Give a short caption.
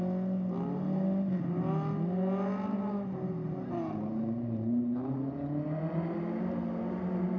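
BMW 2002 rally car's four-cylinder engine revving hard, its pitch climbing and dropping again and again with gear changes and lifts for the corners.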